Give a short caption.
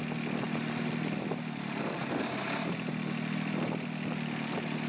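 John Deere 455 garden tractor's three-cylinder diesel engine running at a steady speed, warming up after a cold start, with a few short knocks.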